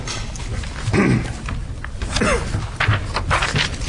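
A throat being cleared, followed by a few short low vocal sounds and rustles.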